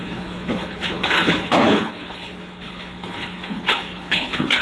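A single loud knock at the open fridge about one and a half seconds in, then a large dog's claws clicking on a hard floor as it walks away.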